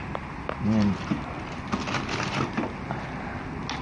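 Things being rummaged and lifted out of cardboard boxes: a single sharp click just under a second in, scattered light knocks and rustling through the middle, and another click near the end.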